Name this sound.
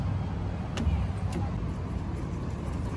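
car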